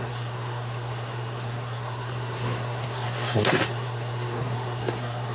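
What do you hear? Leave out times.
A steady low hum, with scattered clicks and knocks of tools and parts being handled on a workbench.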